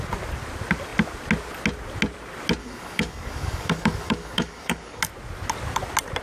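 Hatchet blade working a small stick of wood by hand: a run of sharp, irregular wooden clicks and taps, about three a second, from about half a second in until near the end.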